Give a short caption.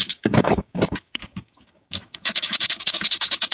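Socket ratchet clicking in six short runs of rapid ticks while bolts are undone on an engine's housing, with a few short knocks of tools and metal parts in between.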